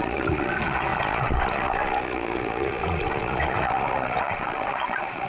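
Sea water sloshing and bubbling around a camera at the sea surface, with a few dull knocks, the loudest about a second in.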